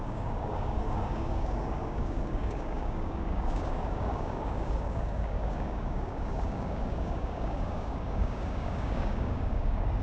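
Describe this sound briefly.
Town-centre street traffic.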